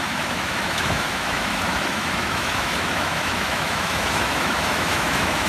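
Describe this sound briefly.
Stream water rushing steadily over a small stone weir beside a ford.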